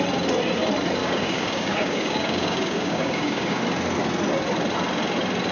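Loud, steady mechanical noise with an even, rapid texture and no breaks or changes.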